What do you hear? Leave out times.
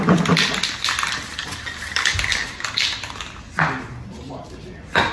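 A hand rubbing the plastic side of a cooler in quick back-and-forth strokes.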